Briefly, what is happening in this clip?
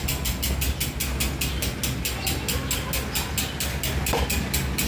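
Mountain bike's rear freewheel ticking rapidly as the wheel spins on its own.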